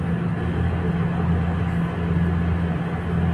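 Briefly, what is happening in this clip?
A steady low mechanical hum, with scattered brief crisp crunches of vegetable-flavoured snack sticks being chewed.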